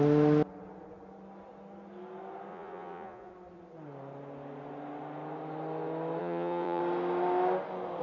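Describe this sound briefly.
2002 Ford Focus rally car's engine at full throttle, pitch climbing through each gear and dropping back at every upshift, several times over as the car passes at stage speed.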